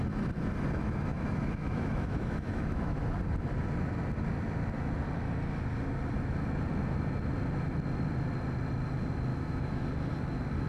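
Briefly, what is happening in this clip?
Yamaha MT-07 parallel-twin engine running at a steady cruise, heard from the rider's position along with a steady rush of wind noise.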